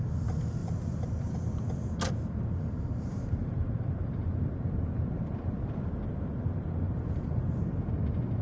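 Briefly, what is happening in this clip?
Steady low rumble of a car's road and engine noise heard from inside the moving car.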